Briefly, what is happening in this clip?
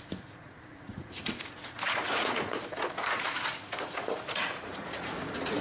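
Sheets of glass being handled in a storage rack, rattling and scraping in irregular bursts.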